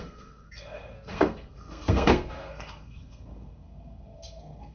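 Milk poured from a plastic gallon jug into a glass, with a few clunks of the jug and cups being set down on the table, the loudest about two seconds in.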